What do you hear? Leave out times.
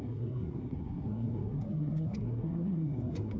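Nissan V36 Skyline 250GT's VQ25 V6 engine and tyre noise heard from inside the cabin while cruising, a steady low rumble.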